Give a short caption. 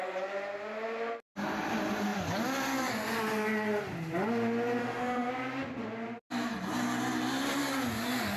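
Rally car engines, a Renault Clio among them, revving hard and dropping back over and over as the cars brake into and power out of tight tarmac corners.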